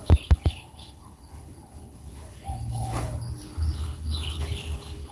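Two sharp knocks close together near the start, then faint birds chirping in the background over a low rumble that comes in about halfway.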